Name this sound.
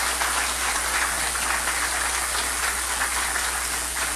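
applause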